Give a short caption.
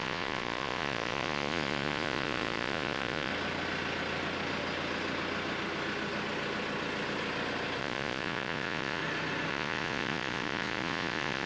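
A loader's engine idling steadily.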